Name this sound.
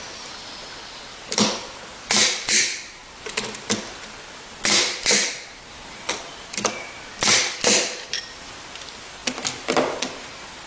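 hand tools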